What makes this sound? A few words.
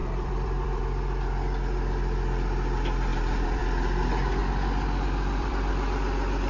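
diesel engine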